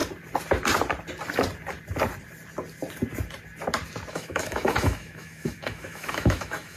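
Kittens wrestling and scrambling around a play tunnel: irregular scuffling, pattering paws and knocks, the loudest a sharp knock about half a second in.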